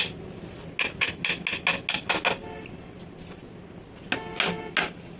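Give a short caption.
Claw hammer driving a nail into the corner joint of a wooden frame.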